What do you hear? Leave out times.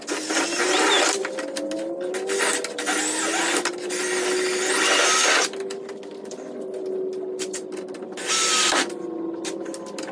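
Handheld power drill drilling out spot welds in a car's steel body panel.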